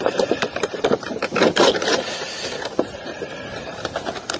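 Cardboard box and its plastic packaging being opened and handled with gloved hands: a steady run of small clicks, scrapes and rustles.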